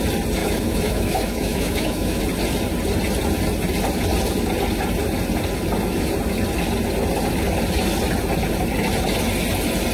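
Kitchen tap running steadily into a sink while a spatula is rinsed under it.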